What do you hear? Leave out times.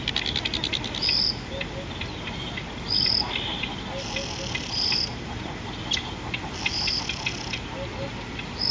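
Outdoor wildlife sounds.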